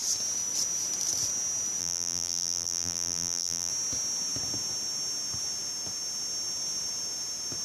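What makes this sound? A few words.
whine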